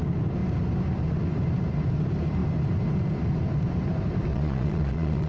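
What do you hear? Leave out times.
Cabin noise of a Boeing 777-200ER taxiing, heard from a seat by the wing: a steady low rumble of the jet engines at low power.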